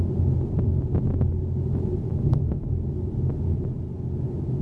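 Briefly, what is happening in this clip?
Cabin sound of a 2010 Acura TSX with a K24 2.4-litre four-cylinder and CT-Engineering Icebox intake, driving: a steady engine drone with road rumble.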